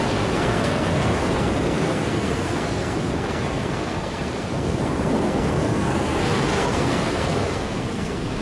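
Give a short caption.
Ocean surf.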